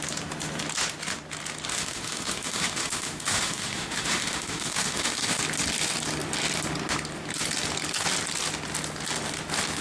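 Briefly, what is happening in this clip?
Thin clear plastic wrapping crinkling and crackling as hands handle and pull it open around a laptop backpack, in an irregular run of rustles and sharp crackles.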